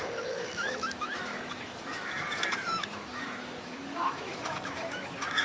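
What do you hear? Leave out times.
A flock of budgerigars chattering and warbling, with short chirps and squeaky rising and falling whistles overlapping one another.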